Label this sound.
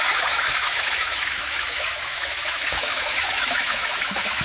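stream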